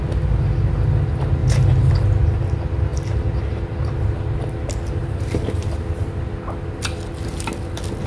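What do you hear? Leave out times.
Close-miked chewing of stir-fried water spinach (kangkung belacan), with wet mouth clicks and smacks scattered through. Underneath runs a steady low rumble and hum.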